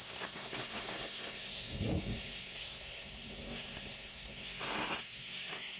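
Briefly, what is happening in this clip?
Miniature 15-inch-gauge steam locomotive moving off slowly, its open cylinder drain cocks hissing steam.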